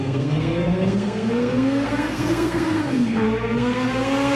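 Triumph Street Triple 675 motorcycle's three-cylinder engine revving hard as it accelerates from a standing start. The pitch climbs, drops at an upshift about halfway through, then climbs again.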